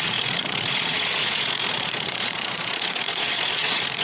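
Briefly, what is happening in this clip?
Brompton folding bicycle's chain turned backwards by the cranks and drawn through a rag, with a steady mechanical ratcheting tick of the drivetrain.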